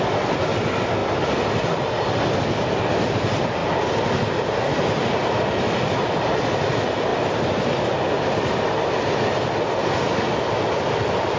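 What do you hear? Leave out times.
A train passing close by, its wheels clattering over the rail joints with a steady rumble.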